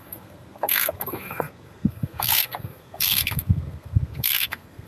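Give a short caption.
Hand ratchet wrench clicking in short irregular bursts as bolts are tightened on the underside of a tractor.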